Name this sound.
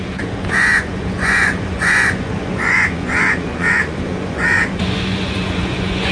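crow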